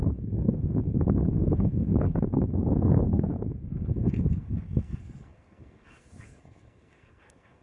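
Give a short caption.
Strong wind buffeting the microphone.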